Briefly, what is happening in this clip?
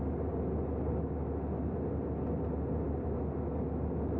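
Cabin noise of an Airbus A320-214 in flight, heard at a window seat beside its CFM56-5B engine: an even rush of engine and airflow noise with a steady drone underneath, unchanging throughout.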